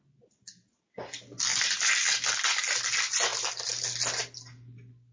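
Wrapper of a Fleer Ultra hockey card pack crinkling as it is torn open and pulled off, lasting about three seconds, then a few faint ticks as the cards are handled.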